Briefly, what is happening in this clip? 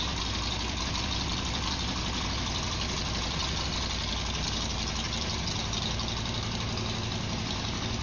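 2012 Harley-Davidson Seventy-Two Sportster's 1200 cc air-cooled V-twin idling steadily through its stock exhaust, echoing in a concrete parking garage.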